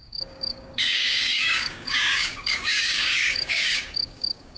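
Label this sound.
cricket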